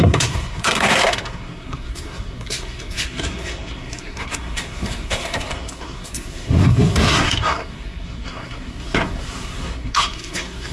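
Small metal hardware and hand tools being handled, clinking and clattering, with louder rattling at the start and again about seven seconds in, and scattered light ticks between.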